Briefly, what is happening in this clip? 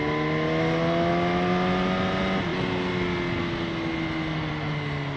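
BMW S1000RR inline-four sportbike engine under way.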